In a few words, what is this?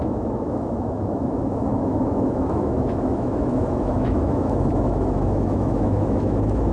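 train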